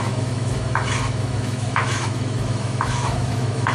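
Kitchen knife chopping boiled egg whites on a wooden cutting board: a sharp knock of the blade on the board about once a second, five in all, over a steady low hum.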